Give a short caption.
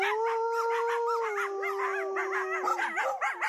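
A pet coyote and a dog howling together.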